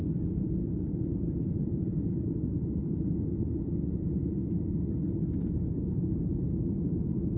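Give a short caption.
Steady cabin noise of a Boeing 737 climbing after takeoff, heard inside the cabin: an even, deep rumble of the engines and airflow that holds level throughout.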